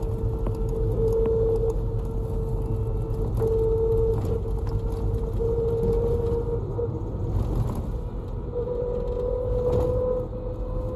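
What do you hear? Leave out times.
A route bus heard from inside the cabin while under way.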